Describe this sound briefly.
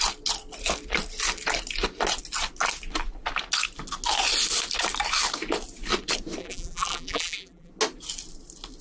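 Close-miked crunching and chewing of fried food: crisp fried cheese balls and a fried cheese stick cracking between the teeth in rapid crunches.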